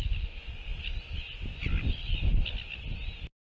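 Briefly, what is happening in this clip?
Wind gusting on the microphone over a constant chatter of bird calls.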